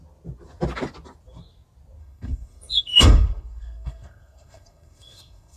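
A single loud bang or slam about three seconds in, with a softer knock and rattle about a second in.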